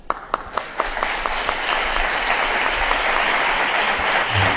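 Audience applauding: a few separate claps that fill out into steady applause about a second in.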